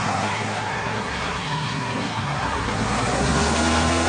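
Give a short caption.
Emergency vehicles driving past.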